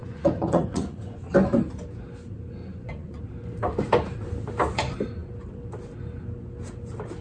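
Scattered metal clunks and knocks as a coilover shock assembly is worked into place in a vehicle's front suspension, with a faint steady hum beneath.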